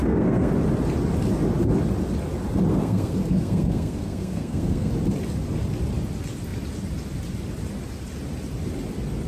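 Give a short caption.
Thunder.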